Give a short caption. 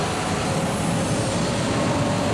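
A 12 kg drum coffee roaster running with a loud, steady mechanical noise.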